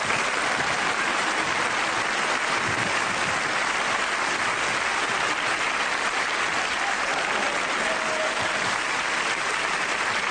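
Large theatre audience applauding, starting suddenly and holding steady.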